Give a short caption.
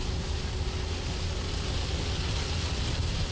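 Cabin noise of a 2003 Honda Element driving at highway speed in heavy rain: a steady low rumble of road and engine with a hiss of tyres on the wet road and rain on the car.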